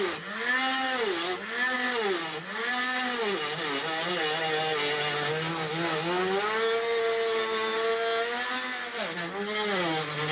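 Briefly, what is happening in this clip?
Handheld rotary tool (Dremel-type) cutting into a thin front panel.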